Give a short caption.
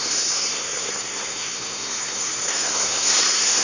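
Forest ambience: insects calling over and over in short high bursts, with a few longer steady shrill tones, over the steady hiss of flowing water. Scattered rustles and clicks come from dry plant strips being handled.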